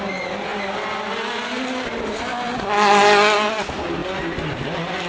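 Rally car engine at high revs as the car passes at speed on a tarmac stage. The sound rises to a loud, wavering peak about three seconds in and then drops away.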